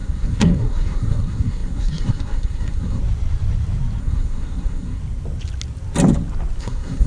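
Steady low rumble of wind and water around a plastic fishing kayak on open water, with a sharp knock about half a second in and a louder knock near the end.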